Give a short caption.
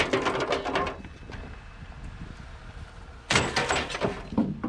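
Scrap metal being pulled from a pickup truck bed and thrown onto a scrap pile: a string of separate clanks and crashes, some running on into longer rattling clatter.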